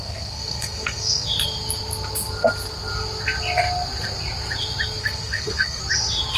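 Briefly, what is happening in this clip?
A faint chorus of insects making a steady high-pitched buzz.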